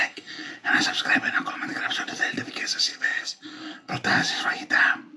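Only speech: a man talking in a soft voice, with brief pauses.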